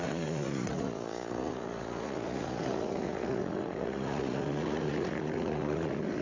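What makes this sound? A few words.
motorcycle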